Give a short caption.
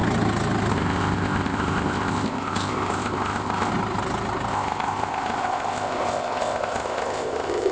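Mahindra 475 DI tractor's four-cylinder diesel engine running steadily as it pulls a fully loaded trolley through mud.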